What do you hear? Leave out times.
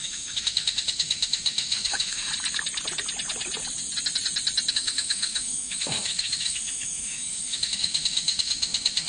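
Chorus of calling insects.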